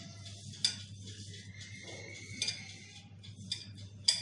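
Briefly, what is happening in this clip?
Kitchen handling sounds: the foil-lined baking tray rustling and light clinks at a glass mixing bowl.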